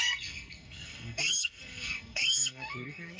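Alexandrine parakeets screeching: four loud, harsh calls about a second apart, each rising and then dropping in pitch.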